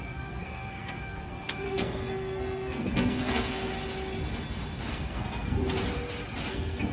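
RAS 74.30 CNC sheet-metal folder running a fold: its drive gives a steady low hum, a whine while the folding beam swings up and again as it comes back down, and several metallic clunks as the beam starts and stops.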